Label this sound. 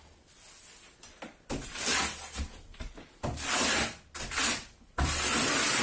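plastering trowel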